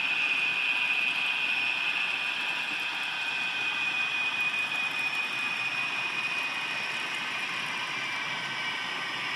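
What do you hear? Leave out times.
HO scale model diesel locomotives running along the track, a steady high motor-and-gear whine with wheel and rail noise that grows louder as the consist passes.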